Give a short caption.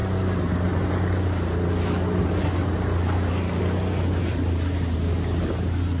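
Yamaha WaveRunner personal watercraft running steadily under way with a low, even engine hum, over the rush of water from its wake.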